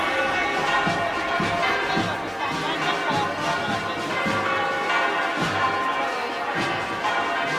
Soundscapes > Urban
San Isidro Catholic procession - Procesión de San Isidro
Ambiente de la procesión de San Isidro en Madrid el día 15 de mayo de 2025. Campanas de una iglesia, procesión en la que suenan varias bandas de tambores y metales correspondientes a los distintos pasos que componen la procesión. Personas que hablan y comentan, en su mayor parte ininteligibles. Ambiente festivo. Atmosphere of the San Isidro procession in Madrid on May 15, 2025. Church bells ringing, a procession featuring several bands of drums and brass instruments accompanying the different religious floats. People talking and commenting, mostly unintelligible. Festive ambiance.